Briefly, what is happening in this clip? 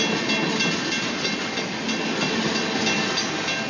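Freight cars of a BNSF local rolling past at a grade crossing.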